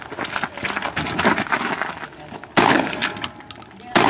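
A single loud gunshot about three-quarters of the way through, after a stretch of a few faint knocks and shuffling.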